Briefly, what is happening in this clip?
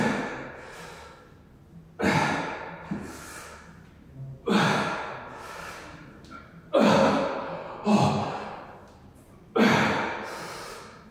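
A man breathing hard while doing dumbbell goblet squats.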